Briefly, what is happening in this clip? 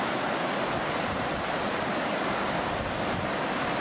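Waterfall crashing into its rocky pool, with a shallow stream rushing over stones in front. A steady, even rush of water that does not change.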